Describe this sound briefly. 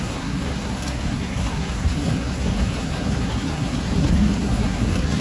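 Heavy thunderstorm.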